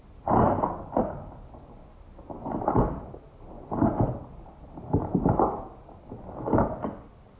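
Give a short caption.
Work boots stepping on and grinding the shattered pieces of a plastic toy.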